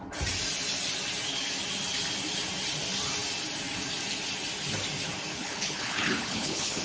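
Bathroom sink faucet turned on about half a second in and running steadily into the basin.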